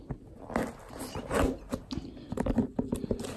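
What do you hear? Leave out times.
A sealed cardboard trading-card box being unwrapped and opened by hand: intermittent tearing and crinkling of its packaging.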